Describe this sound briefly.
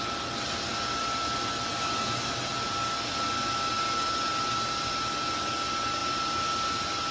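Biesse Rover 322 CNC machining center running: a steady high whine over a constant noise of machinery.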